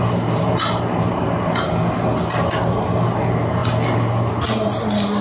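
Spoon clinking and scraping on a plate while eating, with a few sharp clinks, over a steady low hum.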